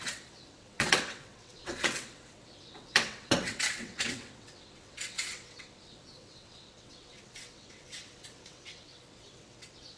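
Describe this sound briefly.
Small sharp clicks and knocks as a gas-hob knob is turned and a matchbox is handled one-handed.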